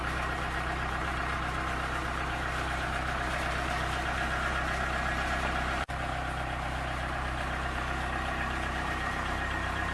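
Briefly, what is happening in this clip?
Engine of a 2006 Manitou TMT55 truck-mounted forklift idling steadily.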